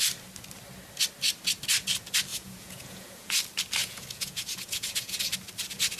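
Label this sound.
cotton swab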